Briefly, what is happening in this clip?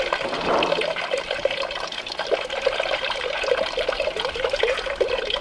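Water running steadily from a pipe into a wooden trough, with small splashes and dribbles as a wet puppy is washed by hand under it.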